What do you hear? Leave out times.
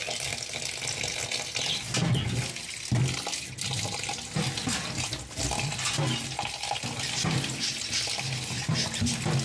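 Tap water running onto cooked spaghetti in a metal tray in a stainless steel sink while the noodles are rinsed by hand. There are scattered knocks throughout.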